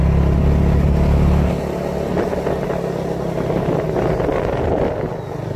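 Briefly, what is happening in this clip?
Small motorcycle running steadily while riding along.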